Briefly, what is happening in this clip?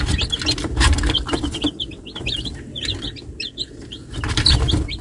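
A brood of young chicks peeping continuously with short high chirps while they feed, and a broody hen clucking low among them. Scattered sharp taps of beaks pecking at the feed and the plastic feeder.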